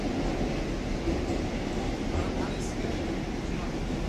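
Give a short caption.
Inside a Rusich (81-740/741) articulated metro carriage while the train runs between stations: steady running noise from the wheels and running gear.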